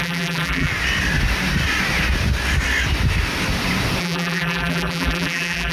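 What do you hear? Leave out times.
A flock of crows cawing, many calls overlapping.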